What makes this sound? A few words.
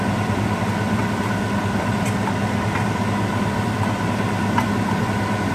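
mechanical hum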